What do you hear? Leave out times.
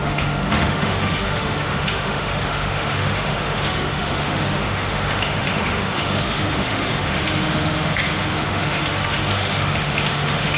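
Vegetables frying in hot oil in a frying pan: a steady sizzle dotted with small crackles and pops of spattering oil.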